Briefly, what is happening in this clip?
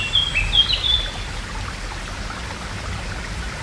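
Woodland ambience.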